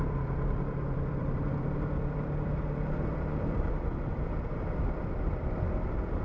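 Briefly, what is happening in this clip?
Yamaha MT-03's 321 cc parallel-twin engine running at a steady highway cruise, with wind and road noise over the microphone.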